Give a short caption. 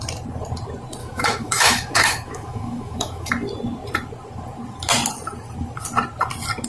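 Sharp plastic-and-metal clicks and rattles from a model front-loader garbage truck's parts being worked by hand, in three short clusters.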